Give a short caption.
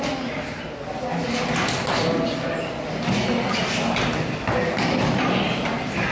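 Wrestlers scuffling and thudding on a foam wrestling mat, with a sharp thump.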